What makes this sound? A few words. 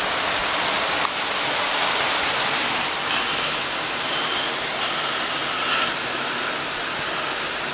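rain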